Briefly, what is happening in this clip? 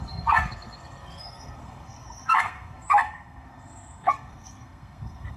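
Belgian Malinois puppy barking up at its handler.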